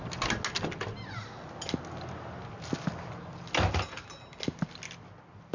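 Sounds of a wooden front door: a few sharp knocks and clicks, then the door being opened, with a louder thump a little past the middle and scattered small clicks near the end.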